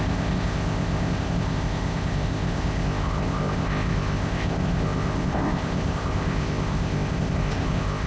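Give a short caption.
Steady low rumble of an NS ICM (Koploper) electric intercity train running along the track, heard from inside the driver's cab.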